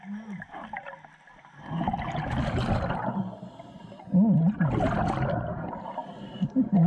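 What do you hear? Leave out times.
Scuba diver breathing through a regulator underwater.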